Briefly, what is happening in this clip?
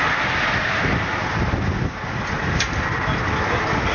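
Wind buffeting the camcorder microphone on a ship's open deck, over the steady rush of the ship's machinery.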